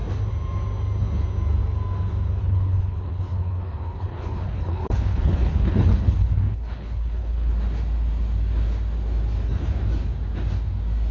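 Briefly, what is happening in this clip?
Tram running, heard from inside the car: a steady low rumble of wheels on rails with scattered clicks.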